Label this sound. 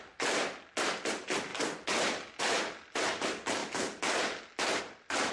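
sticks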